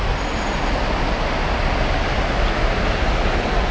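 Steady rushing noise of sea surf and wind, with a low rumble of wind on the microphone.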